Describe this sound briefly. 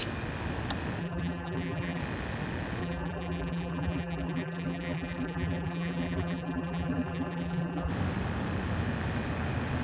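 Outdoor night ambience.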